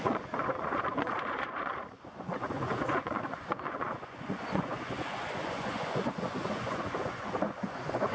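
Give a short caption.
Wind buffeting the camera microphone in gusts, rising and falling in loudness, over the wash of surf breaking on the shore.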